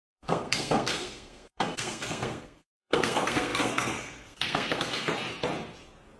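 A run of sudden heavy impacts, each fading away over about a second, with abrupt silent gaps between the first few.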